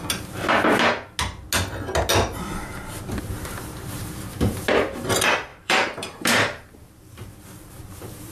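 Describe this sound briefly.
Pipe wrench and wrecking bar clanking and scraping in the metal drain flange of a steel bathtub, in irregular knocks with several loud clanks, as the old flange is levered round to unscrew it.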